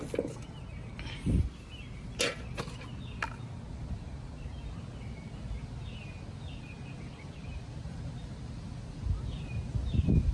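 Handling noises while planting succulent leaf cuttings in potting mix: a few sharp clicks and taps, the loudest about two seconds in, and a couple of soft thumps, one near the start and one near the end.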